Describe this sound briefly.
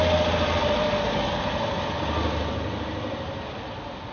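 1959 Citroën 2CV's 425 cc air-cooled flat-twin engine as the car drives by.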